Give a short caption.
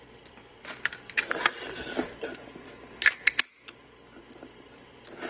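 Nugget ice being scooped into a glass, with light clicks and scrapes of the soft ice pellets.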